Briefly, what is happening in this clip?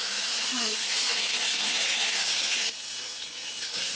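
Hot oil sizzling steadily in a large aluminium cooking pot as flatbread is laid in the bottom for the crust.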